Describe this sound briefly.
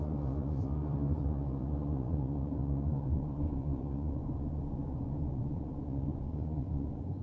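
Steady low rumble of a car's engine and tyres heard from inside the cabin while driving on city streets.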